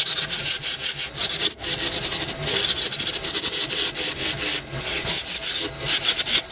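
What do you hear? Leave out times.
Turning tool cutting a spinning wooden blank on a wood lathe: a steady rasping hiss as shavings come off.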